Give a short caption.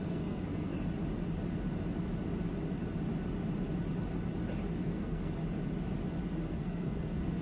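Steady low drone of an airliner's jet engines and rushing air, heard inside the passenger cabin. It holds level and unchanging throughout.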